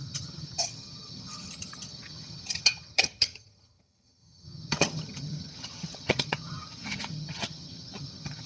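Scattered light clinks and taps of utensils against bowls and dishes while the snake meat is seasoned, with a brief gap near the middle.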